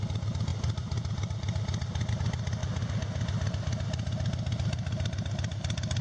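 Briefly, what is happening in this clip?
Harley-Davidson FXSB Breakout's air-cooled Twin Cam 103B V-twin idling steadily through black slash-cut dual exhaust pipes, a deep, even run of pulses with no revving.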